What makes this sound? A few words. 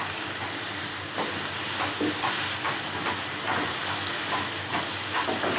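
stir-frying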